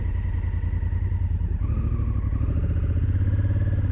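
Motorcycle engine running under way, heard from a bike-mounted camera, its note changing and climbing a little about two seconds in.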